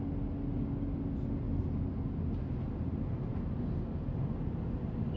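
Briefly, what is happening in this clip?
Scania city bus driving in service, heard from inside: steady engine hum and road noise with scattered knocks and rattles.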